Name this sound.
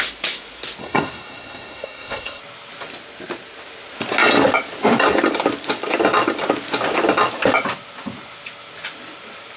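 dishes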